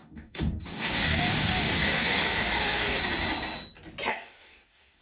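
Cordless drill driving the mounting screw of a shower valve trim plate: a knock about half a second in, then the drill runs steadily for about three seconds and stops, followed by a single click.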